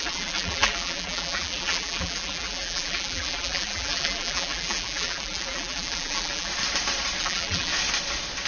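Dumplings pan-frying in oil in a skillet: a steady sizzle with a few light clicks.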